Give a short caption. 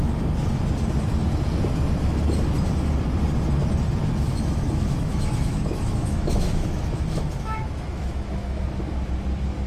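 Caterpillar C13 diesel engine of a NABI 40-SFW transit bus, heard from a rear seat inside the bus, running with a deep, steady rumble.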